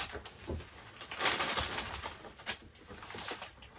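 Paper shopping bag and wrapping rustling and crinkling in irregular bursts as a wrapped dress is pulled out of the bag.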